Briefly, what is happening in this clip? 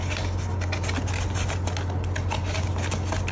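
A sheet of paper rustling and crinkling as it is handled and wrapped around a plastic cup.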